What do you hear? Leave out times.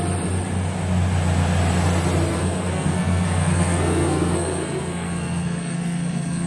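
East Midlands Railway Class 222 Meridian diesel multiple unit passing along the platform.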